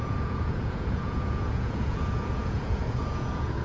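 A truck's backup alarm beeping steadily about once a second, four even half-second beeps, over a low engine and road rumble.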